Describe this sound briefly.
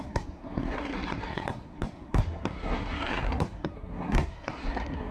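Aerial fireworks shells bursting in quick succession.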